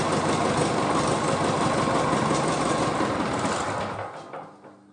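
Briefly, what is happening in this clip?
Nuffield tractor engine running steadily on a test stand during its first test run.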